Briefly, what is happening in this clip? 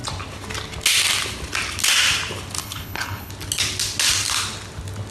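Crisp rice paper (bánh tráng) cracking and crunching in a series of sharp crunches.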